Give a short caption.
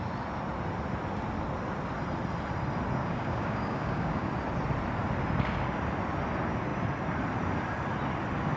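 Steady noise of road traffic with lorries, an even rumble without distinct events.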